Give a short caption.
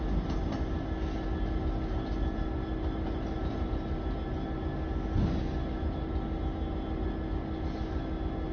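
Northern Class 170 Turbostar diesel multiple unit running past.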